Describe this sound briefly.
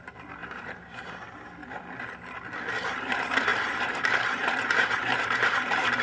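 Plastic parts of a hand-turned, 3D-printed double Scotch yoke scraping and rattling as the crank pin drives the horizontal and vertical sliders through their slots.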